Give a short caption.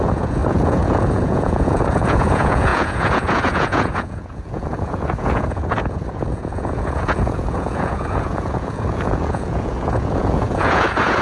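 Wind buffeting the microphone of a moving camera: a loud, rumbling rush that swells in several stronger gusts.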